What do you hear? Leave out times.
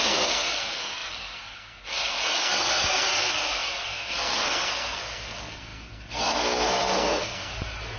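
A power tool running in four bursts.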